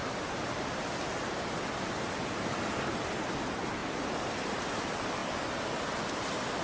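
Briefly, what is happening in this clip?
Steady, loud rushing noise that holds an even level throughout, with no distinct events.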